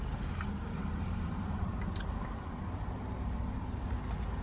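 Low, steady rumble of a road vehicle engine, heard from inside a van cab, with a few faint clicks over it.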